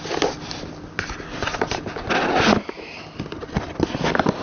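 Close handling noise: irregular rustling, scraping and small knocks as a ceramic mug is brought out and turned in the hands right by the microphone, with a longer rustle a little past halfway.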